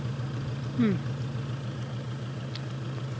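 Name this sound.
engine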